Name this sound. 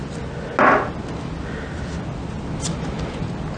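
glue stick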